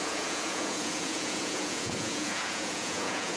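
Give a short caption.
Steady hiss of water running into a stainless steel dog-bathing tub.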